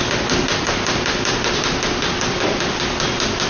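Spice shaker shaken over chicken wings, the seasoning rattling out in quick, even ticks, about five a second.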